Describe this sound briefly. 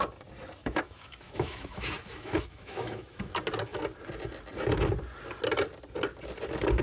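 A nut and washers being turned by hand onto a bolt in a plastic fence charger case, with irregular small clicks, taps and scrapes of metal and plastic throughout.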